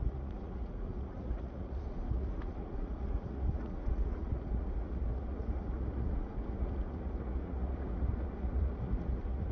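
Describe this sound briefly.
Wind buffeting the microphone while riding a fat-tyre e-bike: a steady, rough low rumble, along with the bike's road noise.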